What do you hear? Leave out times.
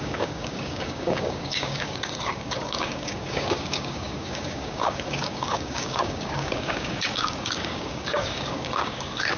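Close-up chewing and crunchy biting of food.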